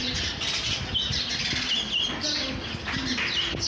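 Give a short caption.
Sparrow nestlings begging for food, giving high-pitched cheeps in repeated bouts as the parent feeds them.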